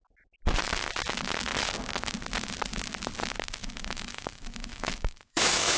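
Old-film crackle effect, dense with sharp clicks and pops, under a film-leader countdown. It stops suddenly, and about a second of television static hiss follows near the end.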